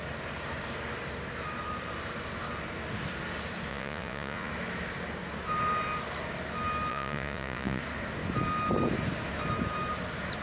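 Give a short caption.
Heavy construction equipment's backup alarm beeping in a steady repeating pattern over the low rumble of machinery.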